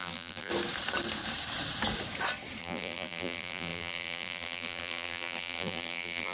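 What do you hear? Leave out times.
A steel spatula scrapes and taps against an aluminium kadhai as chopped onions and tomatoes are stirred over a gas flame.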